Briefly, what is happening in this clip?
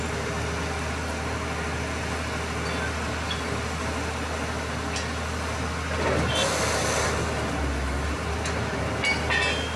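Truck-mounted borewell drilling rig and its ELGi air compressor running with a steady low drone.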